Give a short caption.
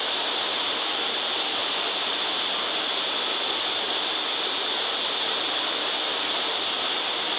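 Vertical wind tunnel (indoor free-fall simulator) running: a loud, steady rush of air blowing up through the flight chamber, with a constant high hiss.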